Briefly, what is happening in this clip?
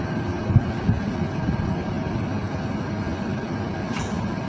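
Steady low rumbling background noise.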